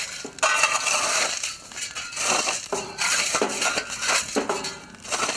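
Burning grass and reeds crackling and hissing as a fire hose plays onto the flames, in repeated loud noisy bursts about a second apart.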